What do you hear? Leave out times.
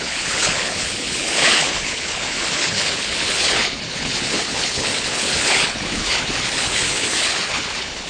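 Wind buffeting the microphone over water rushing and splashing along the hull of a moving boat: a loud, steady rush with frequent brief surges.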